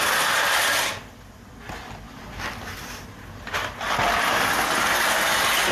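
Dry penne pasta rattling out of a cardboard box into a pot of hot water, in two spells: one lasting about a second at the start, and a longer one from about four seconds in.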